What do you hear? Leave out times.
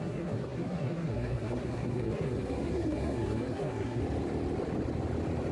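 Motorcycle engine running steadily at cruising speed, heard from the rider's seat, its pitch drifting a little, amid the steady noise of surrounding traffic.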